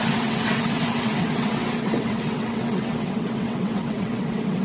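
Tomato purée and sliced onions sizzling in a hot non-stick pan as a spatula stirs them together; a steady sizzle that slowly dies down.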